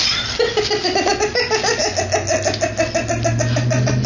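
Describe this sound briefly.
A person laughing hard.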